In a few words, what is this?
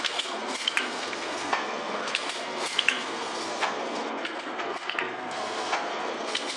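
packaging machine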